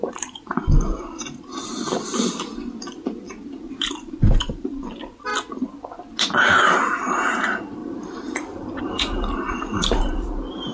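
A person chewing a soft dough puff filled with macaroni and cheese close to the microphone: quiet, irregular wet mouth sounds. A sharp knock about four and a half seconds in and a louder click with a second of rustling noise about two seconds later stand out.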